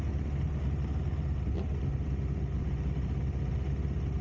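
Motorcycle engine running at low speed as the bike rolls slowly, a steady low rumble.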